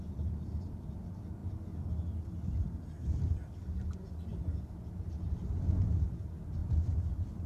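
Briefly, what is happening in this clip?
Car driving, heard from inside the cabin: a steady low engine and road rumble.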